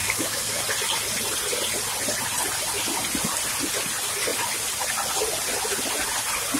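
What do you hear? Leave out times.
Thin waterfall trickling in strands over a rock ledge into a shallow creek pool: a faint, steady splashing hiss with small drips and ticks.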